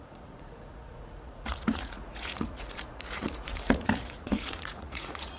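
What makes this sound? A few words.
mixing bowl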